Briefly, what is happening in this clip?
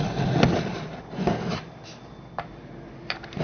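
Scraping, rubbing and rustling handling noises in irregular bursts, with a few sharp clicks.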